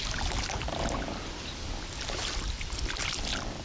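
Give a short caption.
Water and wind noise around a small inflatable boat moving along a shallow reedy channel.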